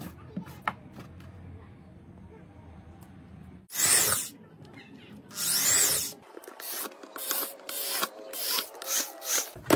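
Small drill boring holes through the plastic wall of a drum along a crack, in short bursts: two longer bursts about three and a half and five and a half seconds in, then several quick ones.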